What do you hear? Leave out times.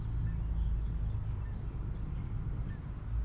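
A low, steady motor rumble.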